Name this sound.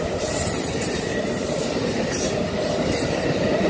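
passenger train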